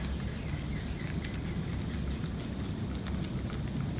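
Dog licking a lickable treat from a squeezed pouch held out by hand: faint, quick, irregular wet clicks of its tongue.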